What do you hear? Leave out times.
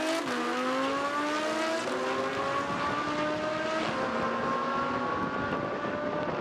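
Two drag-racing cars, one a Lamborghini Huracán V10, launching hard and revving up through the gears with quick upshifts, the engine pitch climbing and dropping back at each shift.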